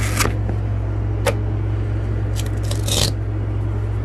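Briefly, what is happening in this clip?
Scraps of stabilizer being peeled and pulled off a sticky cutting mat.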